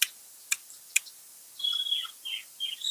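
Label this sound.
bird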